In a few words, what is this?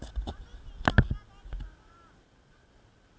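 camera handling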